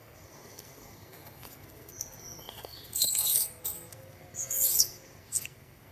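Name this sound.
animal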